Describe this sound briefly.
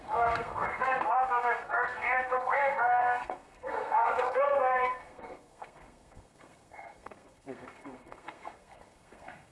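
Indistinct shouting voices of players, with isolated sharp cracks of airsoft fire.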